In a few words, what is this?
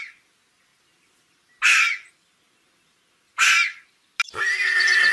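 fox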